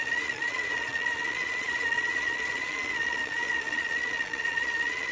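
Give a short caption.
Breville Smart Grinder Pro's burr grinder motor grinding coffee into a portafilter for a timed espresso dose, a steady high whine over the gritty hiss of the beans being ground.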